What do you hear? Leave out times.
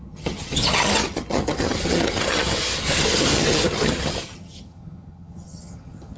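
Cardboard and styrofoam packaging being handled and shifted.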